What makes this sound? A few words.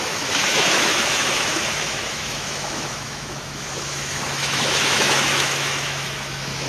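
waves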